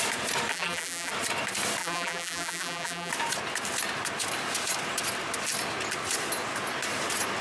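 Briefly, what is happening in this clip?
Large knife slicing through a crisp apple held in the hand, cutting it into wedges.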